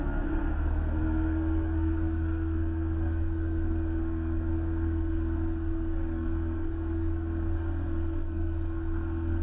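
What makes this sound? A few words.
aircraft engine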